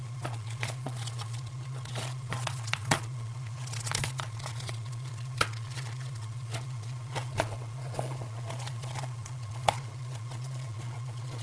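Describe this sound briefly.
Plastic wrapping on a DVD case crinkling and tearing as it is pulled off, with scattered clicks and taps from handling the case. A steady low hum runs underneath.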